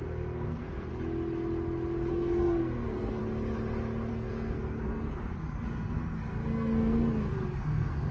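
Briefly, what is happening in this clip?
A sixth-generation Camaro SS's LT1 V8, fitted with headers and a cold air intake, heard from inside the cabin at highway speed. It gives a steady drone over road rumble.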